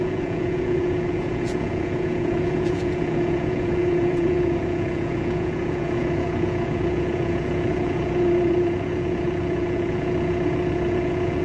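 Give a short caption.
Vehicle engine running at a steady speed, holding one even pitch.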